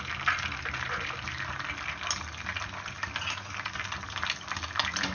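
An egg frying in oil in a non-stick pan: a steady sizzle with small crackles and pops. The sound cuts out for a moment near the end.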